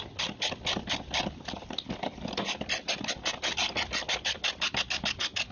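Hand ratchet with a socket on an extension loosening a 10 mm nut, its pawl clicking rapidly and evenly at about six clicks a second.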